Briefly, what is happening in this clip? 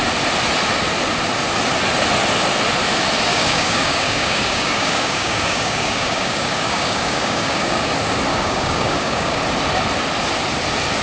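Gulf surf breaking and washing up onto a sandy beach, a steady rushing wash, with wind rumbling on the microphone.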